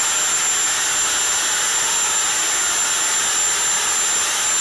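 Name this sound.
leaf blower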